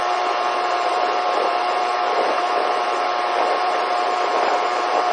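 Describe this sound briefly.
Steady machinery hum with a constant mid-pitched tone and a few fainter fixed tones over a hiss, unchanging throughout.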